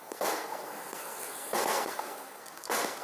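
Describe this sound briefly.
Aerial fireworks bursting in the night sky.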